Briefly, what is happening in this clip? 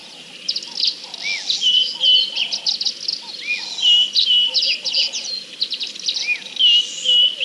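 Several wild birds calling and singing at once: short chirps repeated over and over, with rapid high trills in between.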